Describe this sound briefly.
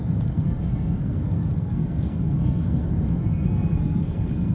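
Steady low rumble of an airliner's jet engines and airflow heard inside the passenger cabin during the descent to land.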